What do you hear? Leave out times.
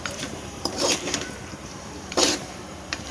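Metal spoon scraping and clinking against a metal kadhai as chicken pieces are stirred while frying, in irregular separate strokes.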